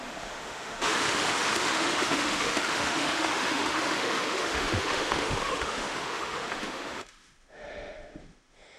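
Mountain stream running over rocks, a steady rushing that jumps suddenly louder about a second in and cuts off abruptly near the end.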